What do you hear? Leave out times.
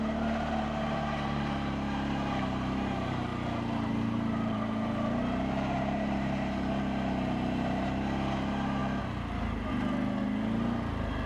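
CFMOTO CForce 800 ATV's V-twin engine running under way off-road, its revs rising and falling over and over as the throttle is opened and eased off.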